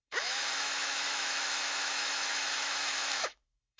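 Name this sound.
power drill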